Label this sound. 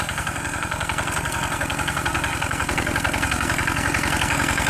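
tractor engine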